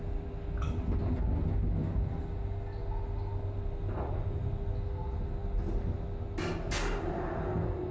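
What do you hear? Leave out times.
A Nechushtan-Schindler hydraulic elevator at work.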